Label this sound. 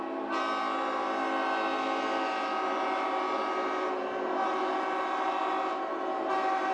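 ship horn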